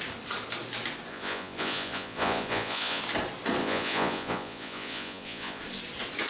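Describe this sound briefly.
A folded sheet of paper rustling and crackling as it is taken out and opened.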